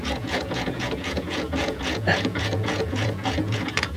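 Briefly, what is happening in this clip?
A ratchet wrench clicking rapidly as it is worked back and forth, tightening the anchor-bolt nuts at the base of a car-lift post. A low hum comes and goes beneath it.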